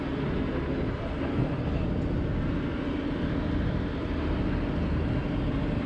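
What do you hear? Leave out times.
A fire truck's engine running as the truck drives along a rough dirt track, with a steady noise haze and a constant hum.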